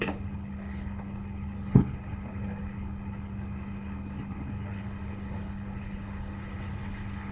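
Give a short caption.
Steel ladle stirring minced meat into frying masala in a pressure cooker pot, knocking and scraping against the metal, over a faint sizzle of oil.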